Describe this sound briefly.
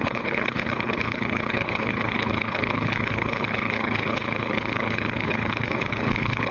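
Ducati 1098S L-twin engine running steadily at road speed, its note shifting only slightly, with wind rushing over the tail-mounted camera.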